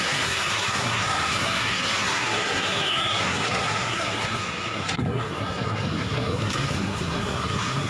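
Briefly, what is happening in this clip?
Steady road noise of riding in an open-sided electric rickshaw (toto).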